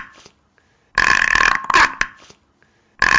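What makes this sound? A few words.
sound loop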